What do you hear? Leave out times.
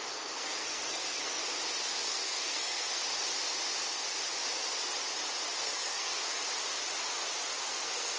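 Ocean surf breaking and washing up over the sand, a steady rush of water with no let-up.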